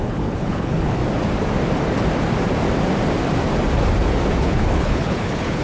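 Ocean wind ambience: a steady rush of wind over the sea with the wash of surf, swelling a little about three and a half seconds in.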